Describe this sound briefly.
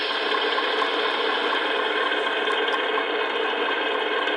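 Radio-controlled Scania Longliner model truck.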